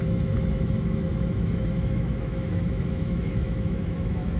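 Steady engine hum and low rumble inside a jet airliner's cabin as it taxis after landing, with a couple of steady tones running through it.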